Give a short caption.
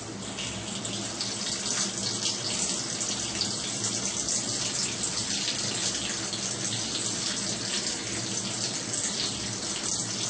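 Thin stream of running tap water splashing onto a wet tiled floor and a turtle's shell, with scattered small splashes.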